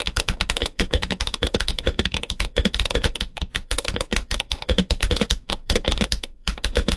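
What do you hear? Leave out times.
Fast, continuous typing on an RK84 mechanical keyboard fitted with RK Yellow linear switches and ABS doubleshot OEM-profile keycaps: a dense, steady stream of keystroke clacks.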